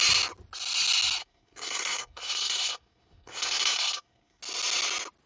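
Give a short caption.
Barn owl owlets giving their hissing, snore-like food-begging calls.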